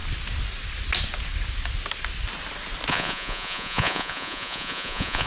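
A few sharp, irregularly spaced knocks of wood being chopped or struck, over a steady hiss.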